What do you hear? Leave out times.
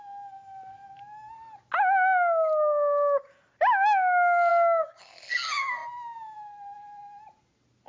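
A dog howling again and again.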